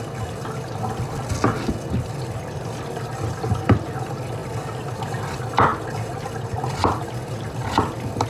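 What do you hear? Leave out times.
Kitchen knife cutting peeled potatoes on a wooden cutting board: short, sharp knocks as the blade goes through and strikes the board, about a dozen of them at irregular intervals, over a steady background hiss.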